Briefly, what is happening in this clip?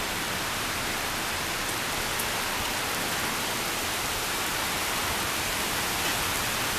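Heavy rain pouring down in a thunderstorm, a steady, even hiss.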